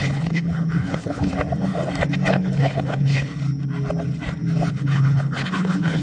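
A man breathing hard and ragged in distress, in irregular gasps, over a low steady hum.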